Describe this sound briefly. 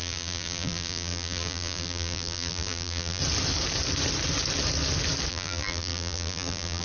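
Beef burger patty sizzling steadily in hot fat in a cast-iron skillet.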